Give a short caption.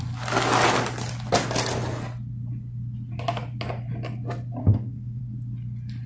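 Plastic cereal-bag liner crinkling and rustling as the cereal box is opened and the bag pulled out and opened, with cereal pouring into a bowl.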